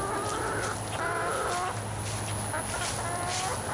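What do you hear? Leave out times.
Chickens clucking.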